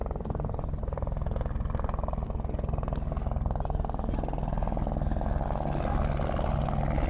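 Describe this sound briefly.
Helicopter approaching and landing.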